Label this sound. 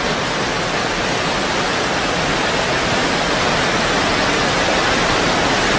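noise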